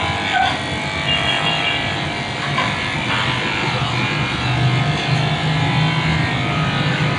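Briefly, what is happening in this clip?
Cordless pet hair clipper running steadily as it shaves a Shih Tzu's matted coat.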